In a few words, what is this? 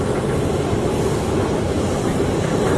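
machinery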